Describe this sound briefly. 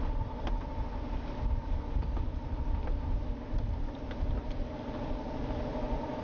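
Motorboat engine idling steadily, with a low rumble underneath.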